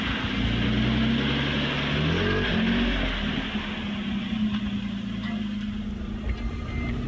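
Toyota Tacoma pickup truck driving past on a dirt track, its engine revving up with a quick rise in pitch about two and a half seconds in as it accelerates away, then settling to a steadier, quieter run.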